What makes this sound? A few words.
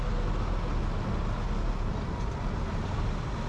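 truck engine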